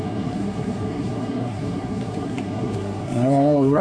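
Steady background room noise with no distinct events; near the end a man's voice briefly sounds.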